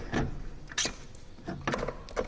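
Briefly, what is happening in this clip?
Hands handling parts in an engine bay: a run of clicks, knocks and rattles of plastic and metal in two busy stretches.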